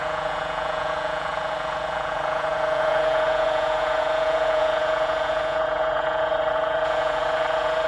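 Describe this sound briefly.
Homemade DC motor built from screws, running on a 12 V lead-acid battery.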